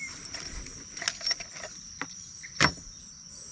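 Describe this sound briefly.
Irregular footsteps and scuffs on a hiking trail over a steady, high-pitched insect drone.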